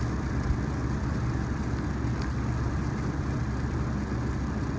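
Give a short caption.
A steady, quiet low hum with a faint even hiss, unchanging throughout: room background noise.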